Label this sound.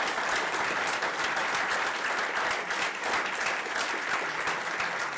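applause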